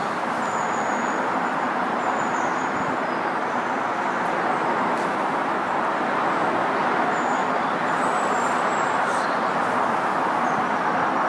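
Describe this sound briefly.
A steady distant rumble of vehicles, slowly growing a little louder, with a few faint high chirps of small birds.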